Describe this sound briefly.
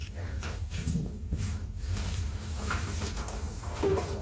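Plastic-foam wrapping rustling and crinkling as an AV receiver is unwrapped and handled, with scattered knocks and taps.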